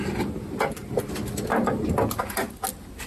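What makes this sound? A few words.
cockatiel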